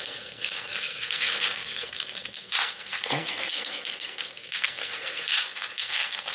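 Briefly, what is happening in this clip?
Paper and plastic packing material crinkling and rustling as hands dig through shredded paper and plastic bags and unwrap a small object from tissue paper: a continuous crackle full of sharp little crinkles.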